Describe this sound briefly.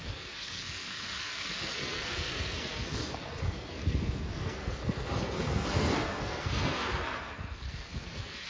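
Sea waves breaking and washing up the beach in repeated swells, with gusty wind buffeting the microphone.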